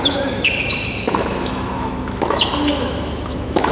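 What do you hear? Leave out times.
Tennis rallies on a hard court: sharp racket strikes and ball bounces at an irregular pace.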